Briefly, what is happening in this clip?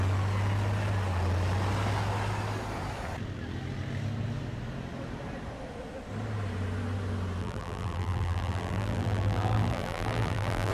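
Heavy off-road trial trucks' diesel engines revving hard under load as they drive through deep mud and water, the engine note rising and falling.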